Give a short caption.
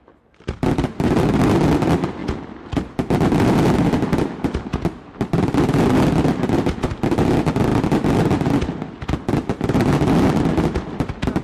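Fireworks battery firing: a few separate bangs.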